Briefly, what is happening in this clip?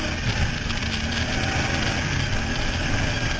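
ATV engine running while riding over a rough dirt trail, its low hum growing stronger in several stretches and easing off between them.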